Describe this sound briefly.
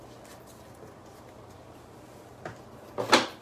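Near-quiet room tone.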